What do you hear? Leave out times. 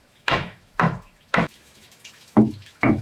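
Hammer blows on wood.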